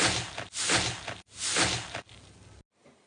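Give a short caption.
A few faint ticks as a blade slices a stacked block of green slime.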